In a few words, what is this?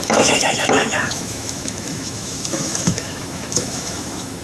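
handling noise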